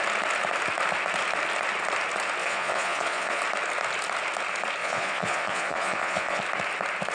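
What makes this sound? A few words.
applause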